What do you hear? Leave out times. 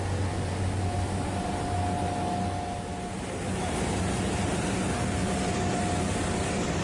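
Steady drone of running chiller-plant machinery.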